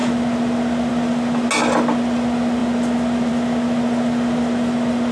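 A serving utensil clinks once against the cookware about one and a half seconds in, over a steady hum.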